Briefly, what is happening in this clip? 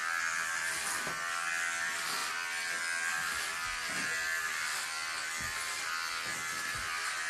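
Electric hair clippers with a number-three guard buzzing steadily as they are run through short hair, the pitch wavering slightly as they go, with a few faint clicks.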